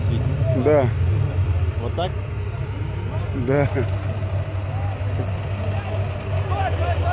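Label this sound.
vehicle engine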